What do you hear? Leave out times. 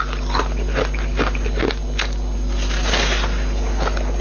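Close-up crunching of someone biting into a block of frozen ice.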